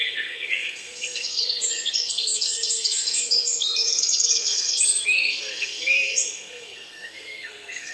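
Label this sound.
birds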